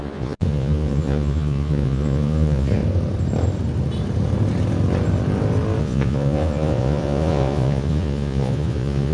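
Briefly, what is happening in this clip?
Steady rumble and wind noise of a moving road vehicle.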